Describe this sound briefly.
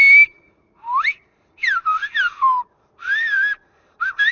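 Silbo, the Canary Islands' whistled language, whistled by a man: about six short phrases of a single clear whistle that slides up and down in pitch, with brief gaps between them.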